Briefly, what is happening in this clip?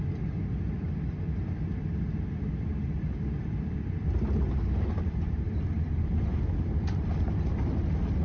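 Boeing 787-8 cabin noise during the landing.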